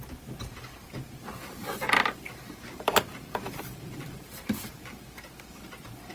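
Small metal clicks and clatter as a Seiko 7549 quartz watch movement is turned over and handled in its metal movement holder: a brief clatter about two seconds in, a sharp click about a second later, then a few lighter clicks and a knock near the five-second mark.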